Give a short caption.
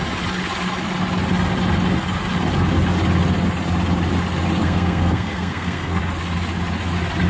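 Kubota DC-105X rice combine harvester running steadily under load as it cuts rice.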